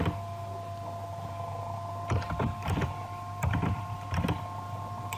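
About eight separate clicks of computer keys, spread unevenly and bunched in the middle of the stretch, over a faint steady electrical hum.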